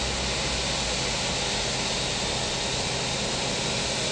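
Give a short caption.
Airbus A380's Engine Alliance turbofan engines running at taxi power as the airliner rolls past at close range: a steady jet roar with a thin high whine, slowly growing louder as it nears.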